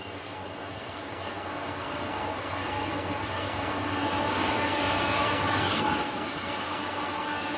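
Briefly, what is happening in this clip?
CSX coal train passing close by, led by a GE Evolution-series diesel locomotive.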